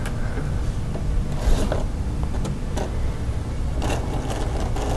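Old Varney HO-scale diesel switcher being nudged along its track by hand: soft scraping and light ticks of the wheels on the rails, over a faint low hum from its motor. The motor is struggling and drawing too much current, and probably just needs fresh oil.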